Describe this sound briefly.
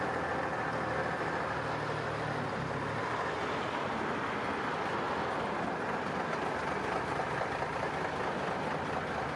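Vintage Leyland double-decker bus's diesel engine running as the bus drives along and turns in towards the listener. It dips a little.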